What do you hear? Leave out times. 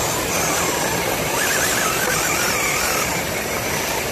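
Electric drivetrain of an RC crawler truck (Tekin ROC412 brushless motor) whining in repeated throttle bursts as it crawls over creek rocks, over the steady rush of the stream.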